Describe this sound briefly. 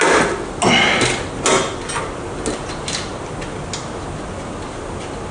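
Scattered clicks and knocks of hands handling parts at the tubular exhaust header of a 2JZ engine.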